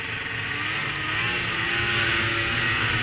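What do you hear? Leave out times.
Two-stroke Ski-Doo snowmobile engine running at speed under a rider's throttle, its pitch rising and falling as the throttle changes.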